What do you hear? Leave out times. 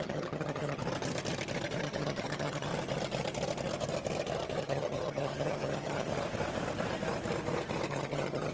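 Messerschmitt Bf 109 fighter's piston engine running steadily at idle on the ground, propeller turning.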